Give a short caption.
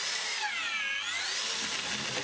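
A drawknife scraping along a round log in quick repeated strokes, shaving the wood.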